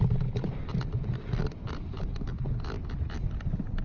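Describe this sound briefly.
Full-suspension mountain bike descending a rough dirt trail.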